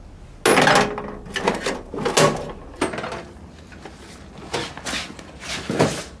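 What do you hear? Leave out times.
Newspapers handled out of a delivery bag and pushed through a flat door's letterbox: a string of short paper rustles and metal flap clacks.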